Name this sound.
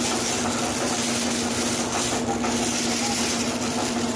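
motor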